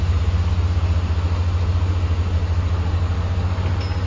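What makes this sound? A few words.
truck engine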